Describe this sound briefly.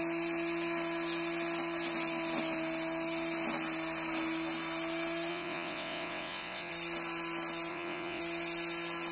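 Homemade grass cutter driven by an electric angle grinder, running with a steady high whine as it is pushed through dry grass.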